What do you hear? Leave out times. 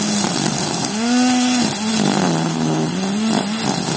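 String trimmer running at full speed and cutting grass; its motor pitch sags again and again as the line bites into the grass.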